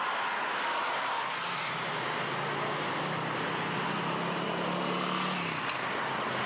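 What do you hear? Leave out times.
Several Harley-Davidson police motorcycles riding together in formation, their V-twin engines running in a steady, loud drone.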